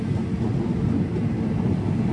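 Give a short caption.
Sydney Trains double-deck electric train standing at a platform, its onboard equipment giving a steady low hum with a few held low tones.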